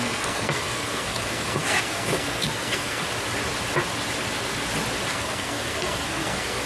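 Steady rain-like rushing hiss with a few light taps and knocks of a fish and a knife being handled on a wet wooden cutting board, the sharpest about three and a half seconds in.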